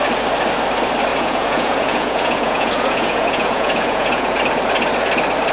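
BR Class 25 diesel locomotive with its Sulzer six-cylinder engine, hauling a train slowly into a station platform: a steady running rumble with light clicking from the wheels a few times a second.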